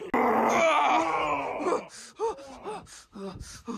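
A person screams in a long loud cry, then gives a string of short gasps and grunts: the cries of someone being attacked and fighting back.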